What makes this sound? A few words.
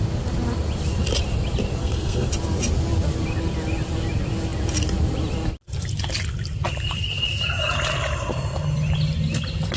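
wild turkey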